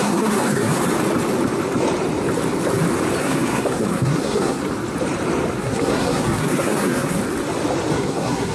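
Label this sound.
surf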